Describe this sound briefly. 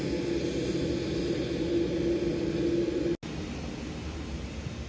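Boeing 787-8 cabin noise.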